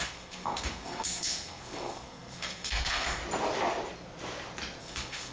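Cardboard egg cartons scraping and bumping on a vinyl floor as a dog noses and paws them and they are pushed about: an irregular run of short scrapes and knocks.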